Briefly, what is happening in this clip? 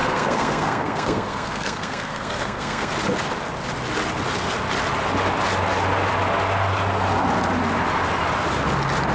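Steady hum of street traffic, with scattered sharp clicks and knocks from marinated chickens and bamboo skewers being handled in a steel trough.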